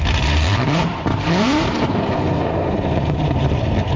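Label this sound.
car engine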